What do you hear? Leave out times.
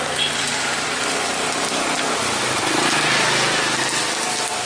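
Food sizzling over heat at a street-food stall: a steady hiss with many small crackles and pops.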